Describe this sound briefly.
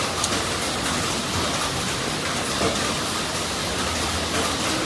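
Steady, even hiss.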